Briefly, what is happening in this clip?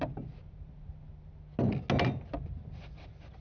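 Hand tools and timber being handled on a wooden roof: a run of light clicks and knocks.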